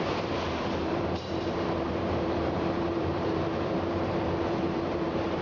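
Steady drone of forge-shop machinery: a continuous rumbling hum with one constant mid-pitched tone held throughout, and no distinct hammer blows.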